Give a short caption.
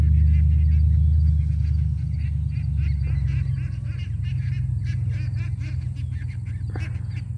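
A flock of ducks quacking and chattering in a rapid, continuous series of short calls.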